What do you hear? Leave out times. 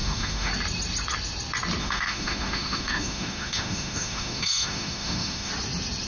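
A metal tool clicking and clinking against the base of a PCP high-pressure hand pump while its outer tube is unscrewed: a string of light metallic ticks.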